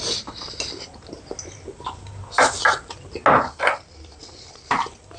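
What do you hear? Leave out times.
Two people eating: slurping chowmein noodles and chewing fried chicken lollipops, with irregular wet smacks and clicks at uneven intervals.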